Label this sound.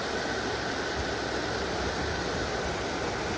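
river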